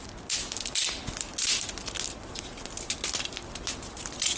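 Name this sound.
twigs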